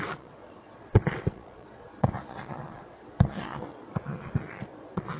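Stylus tapping on a tablet screen during handwriting: several sharp, irregular ticks over a faint hiss.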